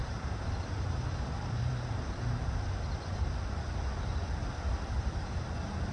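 Steady low rumble of an idling vehicle engine, with a faint hum and no distinct beats or clicks.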